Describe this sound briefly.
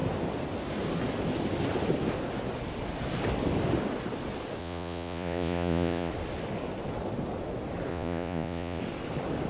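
Wind blowing across the camera's microphone.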